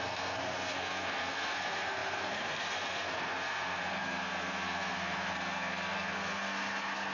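Heavy tow truck's diesel engine running steadily. Its pitch steps up about halfway through and drops slightly near the end.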